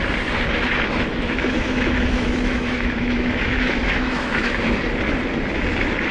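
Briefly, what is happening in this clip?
Wind rushing over a GoPro's microphone while riding a bicycle along a dirt track: a steady, rumbling rush of wind noise.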